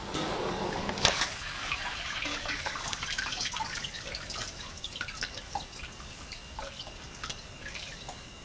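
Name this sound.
dishwasher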